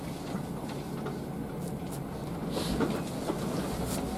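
Scania K360 coach running slowly over a broken, rough road, heard inside the cabin: a steady low engine drone with scattered clicks and rattles from the body as it rides the uneven surface, growing a little louder near the end.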